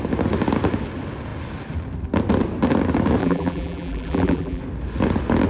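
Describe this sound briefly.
Fireworks display.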